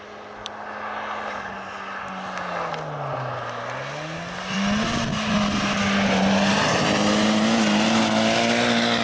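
Rally car at speed on a gravel stage, its engine held at steady high revs. The revs drop about a third of the way in and climb back. The engine and the hiss of tyres on gravel grow louder as the car comes close, loudest near the end.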